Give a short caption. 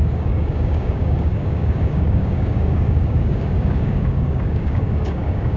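Steady engine and road noise of an HGV lorry driving along at speed, heard inside the cab, heaviest in the low rumble.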